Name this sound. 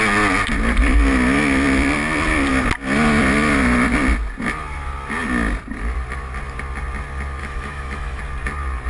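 motorcycle engine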